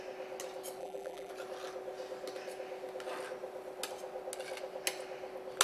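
Chocolate tempering machine running with a steady hum that flutters quickly and evenly. Over it come scattered scrapes and taps of a scraper and chocolate mould, with a sharper knock near the end.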